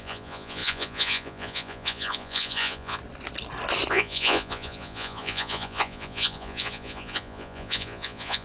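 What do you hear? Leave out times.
Close-miked eating of steamed clams and mussels.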